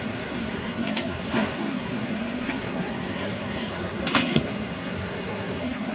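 A spatula scraping and tapping as it stirs chicken pieces in a wok, with a few light clicks, then a glass pot lid set down on the wok with a short clatter about four seconds in, the loudest sound. A steady background noise runs underneath.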